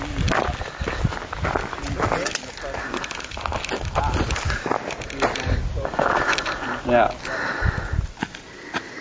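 Footsteps on a dry, rocky dirt trail, with scattered quiet voices and some low wind rumble on the microphone.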